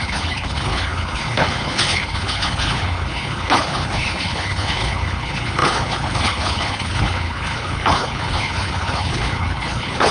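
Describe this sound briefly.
Barge-mounted pile driver driving a dock piling: an engine running steadily.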